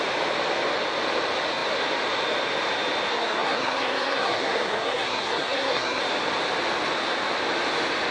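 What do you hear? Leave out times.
Jet airliner engines running steadily: an even hiss with a thin, high, steady whine over it, holding at one level without rising or falling.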